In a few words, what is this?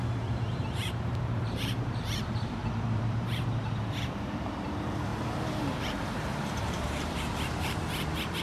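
grackle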